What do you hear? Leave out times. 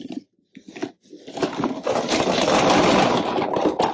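Dozens of small plastic PocketBac hand-sanitizer bottles clattering and sliding as they are tipped out of a woven storage bin onto a wooden floor. The clatter comes in several bursts.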